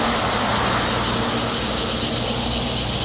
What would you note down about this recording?
Cicadas and traffic sound, The weather is very hot, Zoom H2n MS +XY